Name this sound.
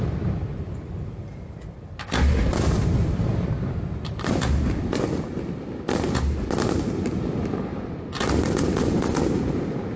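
fireworks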